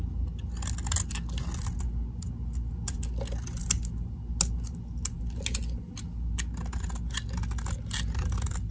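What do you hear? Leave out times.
A snap-off utility knife blade cutting and scraping a hard bar of soap: a rapid, uneven run of small crunching clicks as flakes and chips break away.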